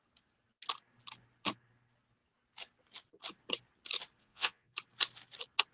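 Plastic speedcube being turned by hand: irregular clicks and clacks of its layers snapping round. A few turns come about half a second in, then rapid turning from about two and a half seconds in.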